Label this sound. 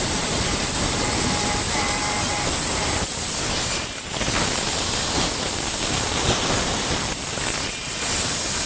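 angle grinder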